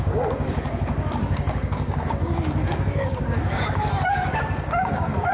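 Horses walking on a stone-paved street, their hooves clip-clopping throughout. People's voices come in over them, and the voices are loudest in the second half.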